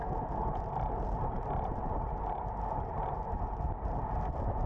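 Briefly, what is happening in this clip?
Steady wind and road rush on a bike-mounted action camera's microphone while riding at speed, with a few sharp ticks.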